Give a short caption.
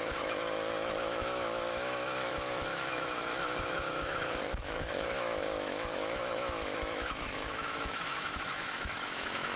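Motorized bicycle's small gas engine running under way, its note changing now and then as the throttle is worked.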